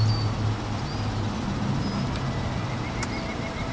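A few short, high bird chirps over a low steady hum that fades after about a second, with a faint quick run of ticks near the end.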